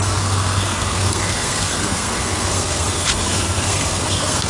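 Steady hiss and low hum of an old film soundtrack, with a few faint clicks and a couple of faint short chirps.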